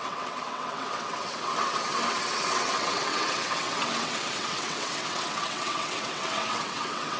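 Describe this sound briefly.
Model railway train running on the layout.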